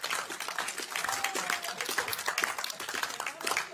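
A room of people applauding, with many overlapping hand claps.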